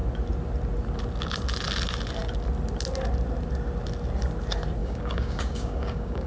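A person biting into and chewing a piece of bread, the crust crackling in short clusters of crunches, loudest about one and a half seconds in.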